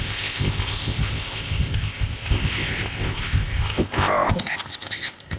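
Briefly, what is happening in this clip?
Heavy wind rushing over the microphone during a fast downhill run on wooden forest skis, with the skis and a towed pulk scraping over a frozen, rutted snowmobile track.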